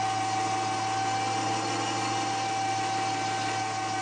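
Reese 1-ton 12-volt ball winch's electric motor running steadily under load as it winds in its cable and pulls a lawn tractor up wooden ramps. It makes a constant hum with a steady high whine.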